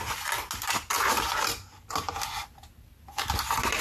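Embossed plastic vacuum-sealer bag crinkling and rustling as it is handled, in short irregular crackles with a brief silent gap about halfway through.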